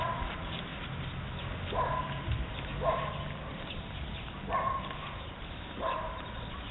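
Five short, high chirping animal calls, spaced a second or so apart.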